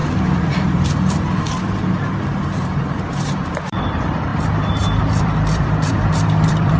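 Onion being sliced by hand against a bonti blade: short crisp cutting strokes about three a second, quickening in the second half. A steady low mechanical hum runs underneath.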